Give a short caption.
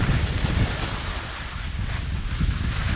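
Wind buffeting the microphone of a skier's point-of-view camera on a downhill run, a steady low rumble.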